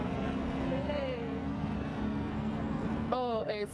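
City street traffic at an intersection: a steady rush of passing cars with a low engine drone through most of it, and a voice cutting in near the end.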